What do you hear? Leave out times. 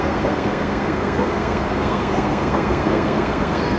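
A railway diesel engine running steadily.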